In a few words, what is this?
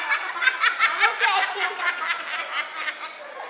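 laughter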